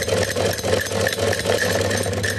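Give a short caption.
Domestic sewing machine running steadily as it stitches fabric: a constant low hum with fast, even needle clatter.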